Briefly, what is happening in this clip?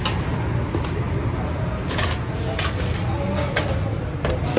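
Long metal knife clinking and scraping against a metal cooking pot and steel plates as pieces of mutton are lifted out, about eight short sharp clinks spread over a steady low background rumble.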